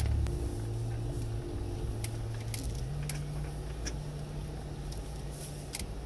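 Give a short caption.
Off-road 4x4's engine running at low, shifting revs while crawling over a rocky dirt trail, with scattered light clicks and knocks.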